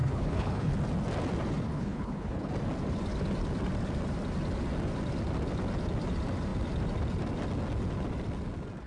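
Loud, steady rumble of a B-25 Mitchell's radial engines, propellers and rushing air heard from inside the aircraft as it lands and rolls along the runway. It fades out just before the end.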